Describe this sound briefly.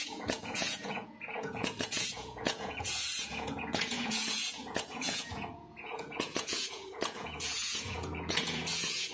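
Automatic USB cable cutting and stripping machine running, cutting and stripping two wires at a time.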